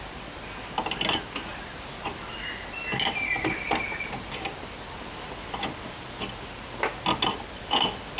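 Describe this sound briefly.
Metal hand tools clicking and tapping on an external wastegate's fittings in a car's engine bay: scattered sharp clicks, a few close together, as a wrench loosens and refits the wastegate so it seats properly.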